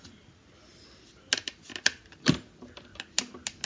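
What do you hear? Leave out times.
Handling noise as a phone camera and its light are adjusted.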